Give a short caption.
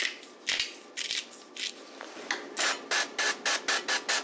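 Pepper mill being twisted over a plate of pasta to grind pepper.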